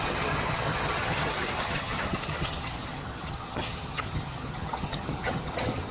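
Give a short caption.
RC racing catamaran with a TP 4060 1800kv brushless motor on a 6S LiPo.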